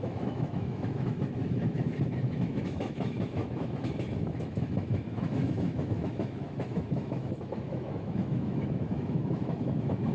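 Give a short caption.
Passenger train running along the track, heard from a coach window: a steady loud rumble of wheels on rail with clickety-clack over the joints.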